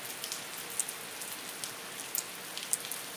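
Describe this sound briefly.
Light rain falling: a soft steady hiss with many separate drops striking close by.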